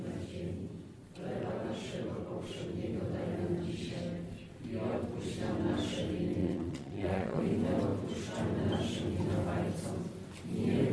Milk Grotto Church, Bethlehem - Singing, chanting and praying
This church was built upon a cave in which they say Jesus was fed with milk during the first weeks of his life. Today hundreds of religious pelgrims are visiting this place; some of them singing, chanting and praying ritual songs. While I was recording the ambiance, a group of polish tourists came in. (Recorded with Zoom4HN)
יהודה ושומרון, الأراضي الفلسطينية, 29 January, 11:00